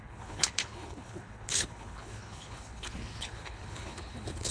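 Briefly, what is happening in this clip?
Scattered sharp clacks from two fighters sparring with practice longswords in protective gear.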